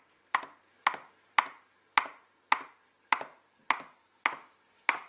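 Kitchen knife slicing through a log of date-filled semolina dough, the blade knocking on a wooden tabletop with each cut. Ten even cuts, about two a second.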